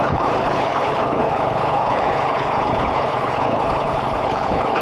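Steady motorcycle and street traffic noise at low speed, with a faint engine hum underneath.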